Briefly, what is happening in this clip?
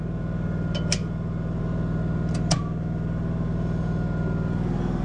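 DuroMax XP16000iH inverter generator running steadily on propane at full speed, low idle off.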